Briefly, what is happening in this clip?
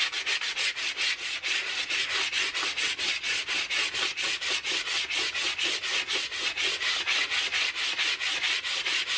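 Sandpaper held against a wooden mallet handle turning on a wood lathe: a steady hiss over the hum of the lathe motor.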